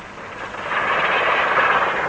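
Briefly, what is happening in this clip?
Fairey Ultra-light Helicopter's rotor-tip jets at full power in a steep climb.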